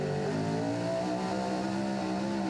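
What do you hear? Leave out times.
Square-body Chevrolet 4x4 pickup's engine running hard at full throttle while it drags a weight-transfer pulling sled.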